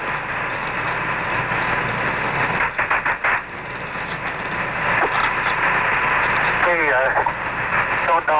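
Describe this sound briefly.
Radio static hiss on the Apollo 11 air-to-ground communications link, narrow and telephone-like.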